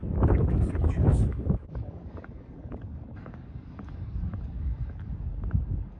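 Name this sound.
wind noise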